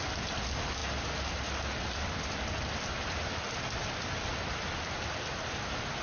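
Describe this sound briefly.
Steady rain falling, an even hiss with scattered sharper drops.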